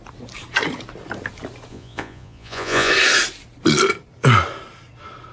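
A man belches after drinking from a carton: the loudest burp, about four and a half seconds in, drops steeply in pitch, with shorter throat and breath sounds before it.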